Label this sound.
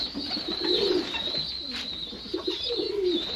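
pigeon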